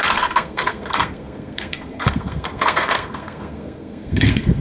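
Small hard plastic action-figure parts and packaging being handled: a quick run of light clicks and rattles at first, then scattered clicks and a couple of soft knocks on the tabletop.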